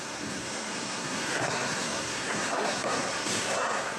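Steady sizzling of food frying in a large pilaf cauldron, with a few louder strokes over it about one and a half seconds in and again near the end.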